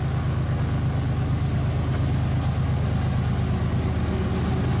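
Steady, low rumble of a freight train's diesel locomotives running as the train approaches.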